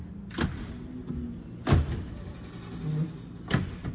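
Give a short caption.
Stainless steel doors of a Duke double-stack commercial gas convection oven being swung and shut.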